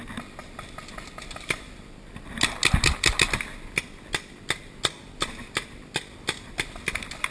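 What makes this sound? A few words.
paintball marker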